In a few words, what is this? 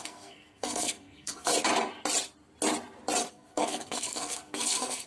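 spoon on pan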